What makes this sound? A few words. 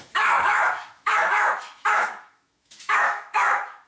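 dog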